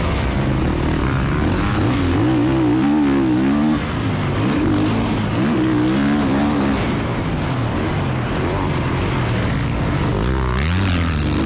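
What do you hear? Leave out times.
Kawasaki KX450 motocross bike's four-stroke single-cylinder engine under race throttle, its revs rising and falling again and again as the rider rolls on and off the throttle and shifts.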